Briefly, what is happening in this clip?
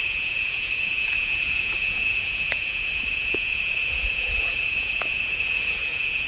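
Nighttime insect chorus of crickets.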